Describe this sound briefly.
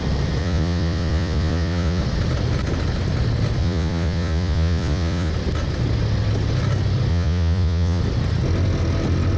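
ATV engine running steadily under the rider as it travels along a gravel dirt track, heard from on board, with an even rushing noise over it.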